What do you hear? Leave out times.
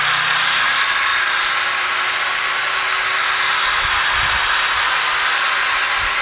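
Handheld electric rotary polisher with a foam pad running, buffing polishing compound onto a faded plastic headlight lens.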